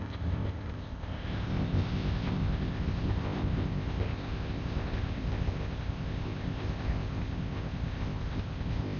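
Wind rushing over the microphone of a bike-mounted camera as a road bicycle rolls along at speed: a steady rumbling rush, louder from about one and a half seconds in.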